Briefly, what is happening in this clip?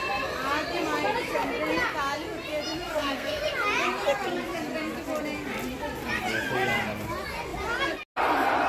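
Many children's voices talking and calling out at once, overlapping, with an adult voice among them.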